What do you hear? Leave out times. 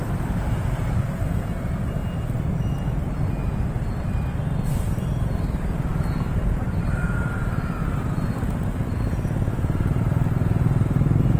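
Road traffic at a junction: car and motorbike engines running with tyre and road noise.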